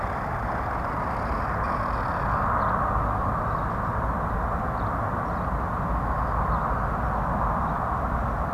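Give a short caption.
Steady outdoor hiss.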